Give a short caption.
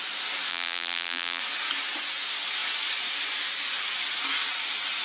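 Chopped raw mango sizzling in hot oil in an iron kadai as it is stirred with a steel spatula.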